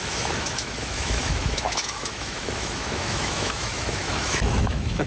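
Wind buffeting the microphone over the low rumble of a safari jeep, a steady noisy rush. The sound changes abruptly about four and a half seconds in.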